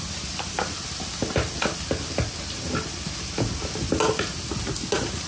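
A cooking utensil knocking and scraping against a pot as the food is stirred, irregular clinks with a cluster of louder ones about three and a half seconds in, over a faint steady hiss of cooking.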